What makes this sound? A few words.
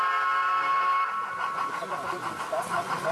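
train whistle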